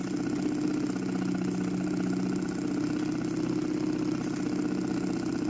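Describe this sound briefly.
Sydney S. Bird model stationary steam engine running steadily under steam with an even mechanical hum.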